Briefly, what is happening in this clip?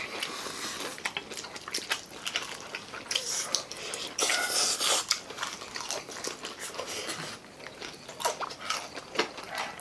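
Several people chewing and biting into crispy breaded fried chicken.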